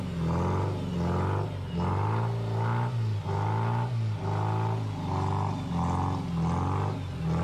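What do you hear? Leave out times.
Off-road 4x4's engine revving hard under load.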